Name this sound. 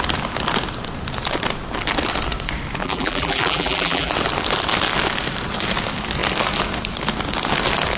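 bouquet wrapping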